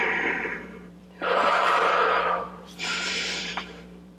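A woman's paced exercise breathing during a Pilates double leg stretch: three audible breaths of about a second each, the middle one loudest.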